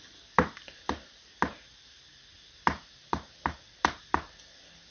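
About eight faint, short taps and clicks as fingers touch and count a stack of sealed Pokémon booster packs and loose cards on a play mat.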